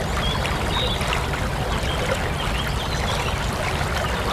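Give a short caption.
Small birdbath fountain trickling steadily, with irregular light splashes as a California scrub jay bathes in the shallow water.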